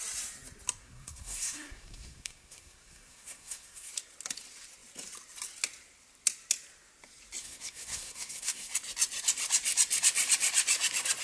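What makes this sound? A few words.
hacksaw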